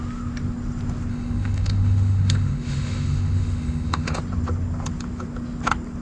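Scattered light clicks and taps of a hand screwdriver and small screws against an e-bike's aluminium frame as the controller cover screws are being undone.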